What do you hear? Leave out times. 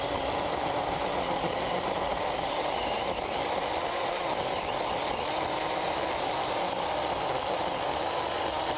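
A small 6-inch chainsaw cutting through a downed tree trunk.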